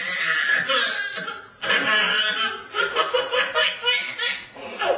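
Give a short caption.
A toddler laughing in repeated bouts of quick, rhythmic pulses.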